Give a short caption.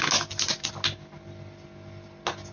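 Scattered light clicks, knocks and crinkles of kitchen ingredients being handled: a paper flour bag, a glass and a small packet moved about beside a mixing bowl.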